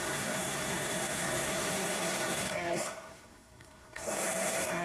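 Ryobi 2300 psi electric pressure washer running with water spraying through its turbo nozzle, a steady motor-and-pump hum with spray hiss. A little over two and a half seconds in it winds down and stops when the trigger is released, its total stop system shutting the motor off. About a second later it starts up again.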